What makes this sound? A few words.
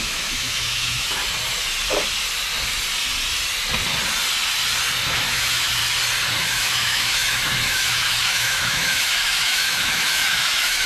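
spray gun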